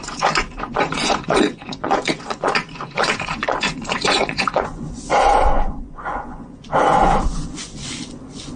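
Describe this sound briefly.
Close-miked mouth sounds of a person eating spicy fire noodles.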